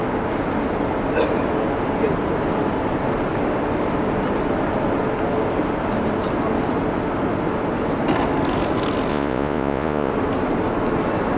Frankfurt, S-Bahn, airport to main station - Without anouncements
On the ride back to the main station there are no anouncements of the stations made. I never experienced that. Perhaps there were not enough people entering and leaving the S-Bahn. Only the main station is anounced. Leaving to the main station, walking through the large hall that leads to the tracks, walking to the escelator...